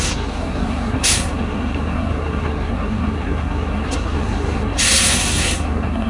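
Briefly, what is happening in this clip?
Road grader's engine running steadily.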